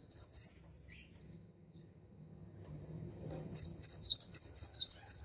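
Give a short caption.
Cinereous tit (gelatik wingko) singing: four bouts of rapid high notes, about eight to ten notes in each.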